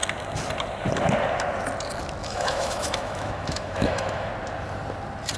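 Scattered metallic clicks and taps of hand tools and bolts against engine parts as a supercharger is lined up and bolted down by hand, with the sharpest clicks at the very start and again about four and five and a half seconds in.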